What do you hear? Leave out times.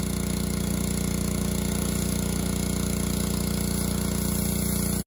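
Pressure washer running: a steady motor drone with the hiss of the spray.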